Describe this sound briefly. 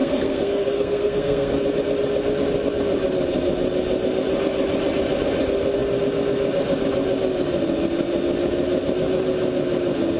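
A racing go-kart's motor running under load through a lap, its pitch rising and falling with speed.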